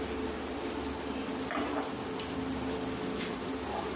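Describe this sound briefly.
Drumstick and potato curry in mustard sauce simmering in a pan over a gas burner turned up to bring it to a boil, with a steady sizzle.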